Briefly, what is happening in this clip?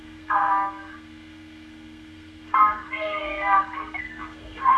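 A person's voice speaking in short phrases through a video-call connection, with a steady hum underneath.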